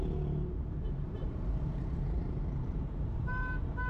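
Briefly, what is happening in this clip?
Steady road and engine noise of driving through city traffic.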